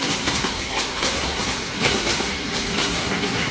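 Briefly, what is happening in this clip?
Container freight train's loaded flat wagons passing, a steady rumble from the wheels with many sharp clicks throughout.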